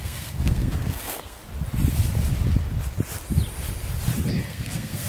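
Footsteps through long grass with wind buffeting the microphone: an uneven low rumble with soft thuds.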